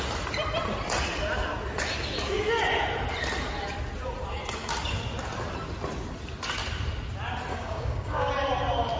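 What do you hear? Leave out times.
Badminton rally.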